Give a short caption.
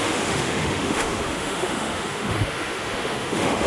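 Small sea waves washing and breaking over shoreline rocks.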